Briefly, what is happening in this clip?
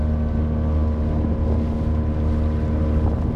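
A motorboat engine running at a steady speed, with water splashing and wind buffeting the microphone.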